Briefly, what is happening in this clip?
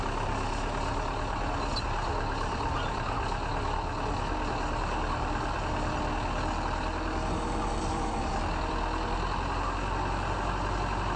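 Ursus C-4011 tractor's four-cylinder diesel engine running steadily under load, heard loud and close.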